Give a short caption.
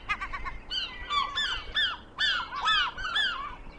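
Birds calling: many short calls that rise and fall in pitch, overlapping one another.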